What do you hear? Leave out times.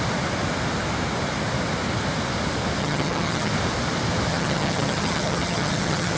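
Ocean surf breaking along a sandy beach, heard as a steady, unbroken rush of noise.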